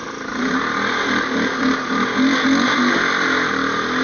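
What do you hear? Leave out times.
250 cc ATV engine running under load as the quad works its way through snow.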